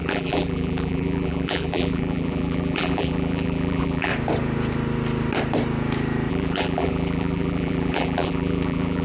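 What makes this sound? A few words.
hurley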